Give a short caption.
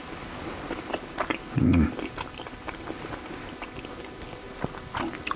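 A person chewing soft macaroni and cheese.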